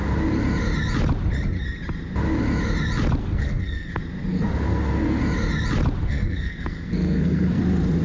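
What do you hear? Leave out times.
Go-kart engine heard onboard, revving up hard along the straights and dropping back for the corners several times, with brief dips in the engine note.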